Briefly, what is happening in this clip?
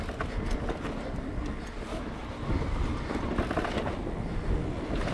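Mountain bike riding down a dry, rutted dirt singletrack: tyres rolling over dirt and loose rocks, with the chain and frame rattling. Under it runs a steady low rumble, with frequent sharp clicks and knocks from the bumps.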